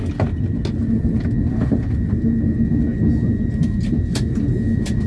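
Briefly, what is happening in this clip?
Passenger train running along the track, heard from inside the carriage: a steady low rumble with a faint steady high tone and a few sharp clicks.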